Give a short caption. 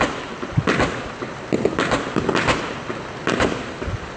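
Fireworks going off.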